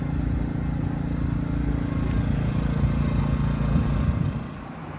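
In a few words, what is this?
engine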